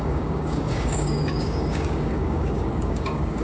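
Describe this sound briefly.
Poulan Pro riding mower engine running at a steady idle.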